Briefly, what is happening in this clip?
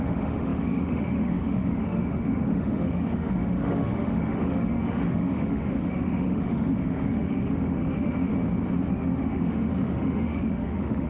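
Steady running noise inside a 700 series Shinkansen car at speed: a dense low rumble of wheels and air with a faint, steady high whine above it.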